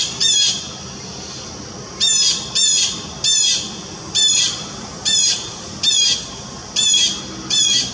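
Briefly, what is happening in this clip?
A bird calling: about seventeen short, high calls, coming singly and in quick runs of two to five, over a low steady background hum.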